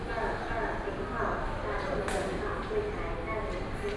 臺北市立聯合醫院仁愛院區, Da’an Dist., Taipei City - In hospital
In hospital, Front payment counter
Taipei City, Taiwan